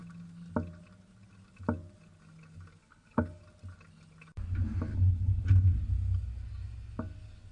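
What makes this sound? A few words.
dripping liquid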